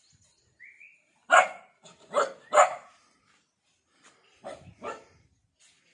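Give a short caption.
Red Gultair dog barking.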